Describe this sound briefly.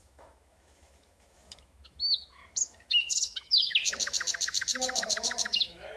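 A small bird chirping in short high calls.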